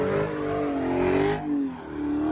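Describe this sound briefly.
Dodge Charger V8 doing donuts.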